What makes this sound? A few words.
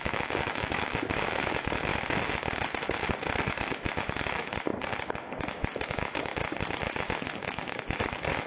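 firework fountain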